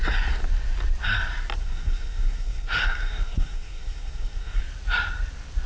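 A kayak angler breathing hard close to the microphone after landing a fish: four loud breaths spaced about one and a half to two seconds apart, over a steady low rumble.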